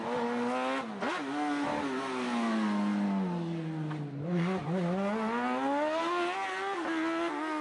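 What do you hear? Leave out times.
Racing car engines revving hard, pitch climbing and falling back again and again as the cars accelerate and brake between the cones of a slalom course. More than one car is heard in turn.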